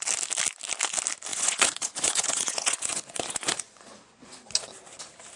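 Clear plastic trading-card pack wrapper crinkling as it is pulled open. The crinkling is dense for about four seconds, then gives way to quieter rustling and clicks as the cards are handled.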